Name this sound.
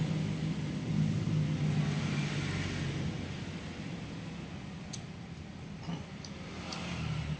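engine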